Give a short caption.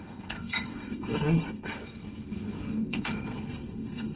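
Ratchet with a deep 15 mm socket on an extension undoing a seized exhaust bracket bolt.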